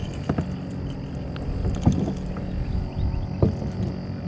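Handling noise in a fishing kayak: three sharp knocks, roughly a second and a half apart, over a steady low hum.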